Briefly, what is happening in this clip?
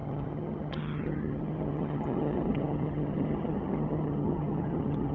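Rock-pool water at the surface.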